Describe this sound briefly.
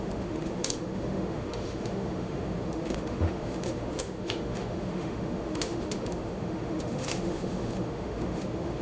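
A kitten playing in a wicker basket.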